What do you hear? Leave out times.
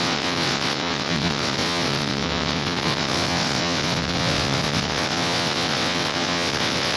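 Heavy rain pouring down steadily, mixed with the rush of floodwater flowing across the ground.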